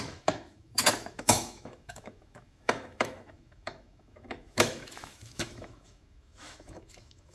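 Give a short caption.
Hand tools working the fender eliminator's mounting bolts into nylon-insert lock nuts: runs of short metal clicks and knocks with pauses between.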